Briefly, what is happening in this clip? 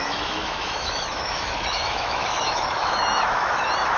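Birds chirping and calling in quick, high, short notes throughout, over a steady low rumble.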